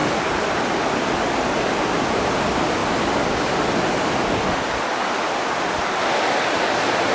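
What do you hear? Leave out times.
Flooded river in spate: a steady rush of fast-running, swollen water.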